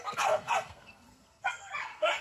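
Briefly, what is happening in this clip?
Several hunting dogs barking and yelping rapidly.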